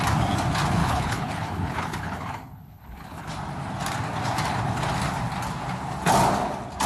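Garage door opener running a steel flush-panel sectional garage door up and back down, its rollers rumbling along the tracks, with a short pause a little over two seconds in. It is the test run of the door after two new sections were fitted.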